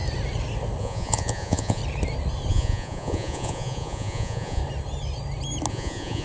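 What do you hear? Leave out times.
A flock of waders calling at once.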